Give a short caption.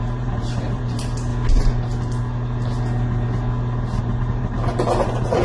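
KitchenAid stand mixer running its pasta roller attachment with a steady low motor hum as a sheet of pasta dough passes through the rollers.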